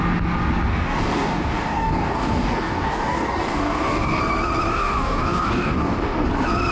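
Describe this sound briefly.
CYC X1 Pro mid-drive electric motor whining under throttle, its pitch rising and falling with speed and dropping out briefly several times as power comes off and on. Wind and tyre rumble on a dirt track run underneath.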